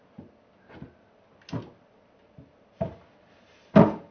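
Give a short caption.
A solid wooden cabinet top being lowered onto a wooden cabinet and settled into place while its fit is tested: a series of separate wooden knocks and thunks.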